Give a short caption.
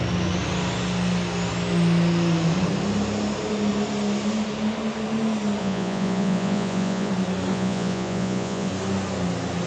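Modified diesel pulling tractor engine running flat out under load while dragging the weight sled.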